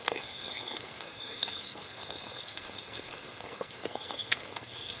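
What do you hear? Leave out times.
Sugar syrup boiling in a metal pan as it turns to caramel: a steady bubbling fizz with scattered sharp pops and clicks.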